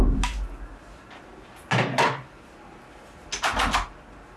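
Sharp thuds and knocks separated by quiet: a heavy thud at the start, a pair about two seconds in, then a quick run of knocks on a wooden door near the end.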